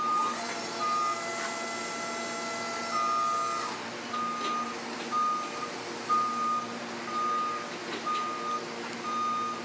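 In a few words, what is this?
forklift alarm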